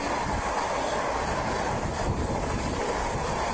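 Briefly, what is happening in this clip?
Train running at speed, its wheels giving dense rail noise streaked with quick knocks.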